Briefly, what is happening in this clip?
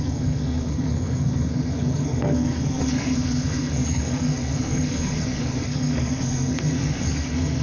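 Atmos wood boiler running with a steady low rumble and hum from the burning fire and its draught.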